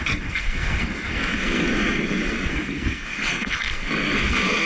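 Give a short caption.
Snowboard sliding and scraping over packed, chopped-up snow: a steady hiss and rumble that rises and falls as the rider turns.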